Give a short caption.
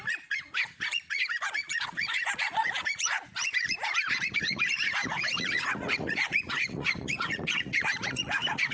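A pack of dogs barking and yapping in a frenzy, many barks overlapping without a break.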